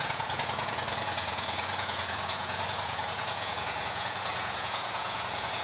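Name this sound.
motorcycle engine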